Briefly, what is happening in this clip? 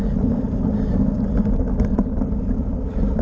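Bicycle rolling fast over cobblestones: a steady, loud rattling rumble from the tyres and frame, dotted with small jolts, with wind buffeting the microphone.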